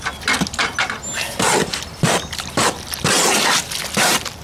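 Hoe mixing wet mortar in a wheelbarrow: a run of short scraping, sloshing strokes as sand, coloured cement and Portland are worked together with water, louder from about a second in.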